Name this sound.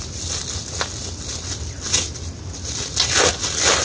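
plastic bag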